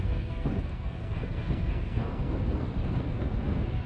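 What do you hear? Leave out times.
Wind buffeting the microphone of a camera on a moving bicycle: a loud, steady low rumble that covers everything else.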